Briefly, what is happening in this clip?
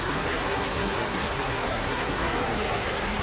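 Water pouring over a concrete river weir, a steady even rush.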